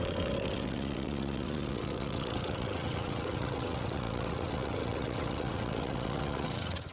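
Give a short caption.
Small two-stroke engine of a 1956 Rhonson moped idling steadily.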